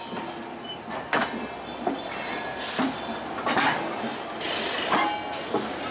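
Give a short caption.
A diesel-hauled passenger train running past.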